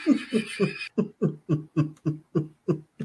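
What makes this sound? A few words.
laughter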